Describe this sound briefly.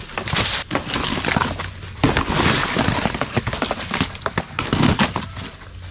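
A metal snake hook prodding and dragging through dry coconut husks and a woven plastic sack: irregular crackling, rustling and sharp knocks as the husks are shifted about.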